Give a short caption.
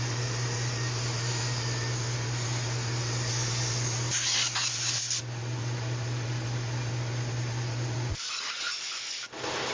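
Dremel rotary tool running at high speed against the engine's cylinder head, a steady whine over a low hum, cleaning off carbon.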